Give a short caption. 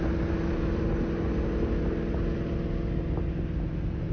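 Steady highway driving noise of cars at speed, road and engine rumble, as an old Ford Mustang runs in the next lane.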